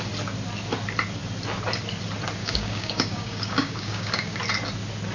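Close-miked chewing of a fried chicken tender: faint, irregular mouth clicks and smacks, over a steady low hum.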